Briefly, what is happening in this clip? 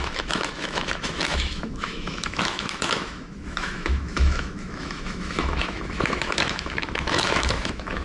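Crinkling and rustling crackles as shredded cheese is handled and sprinkled by hand over a pizza.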